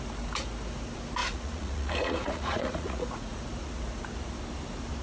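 Drinking through a straw from a small paper drink carton: two sharp mouth clicks a little under a second apart, then a short cluster of sipping and swallowing noises near the middle, over a faint steady hum.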